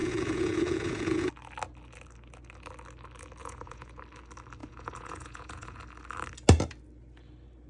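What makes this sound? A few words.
electric kettle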